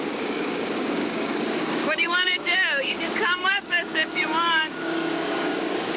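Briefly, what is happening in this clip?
Steady low drone of a moving vehicle.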